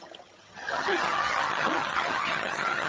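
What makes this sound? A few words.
laughter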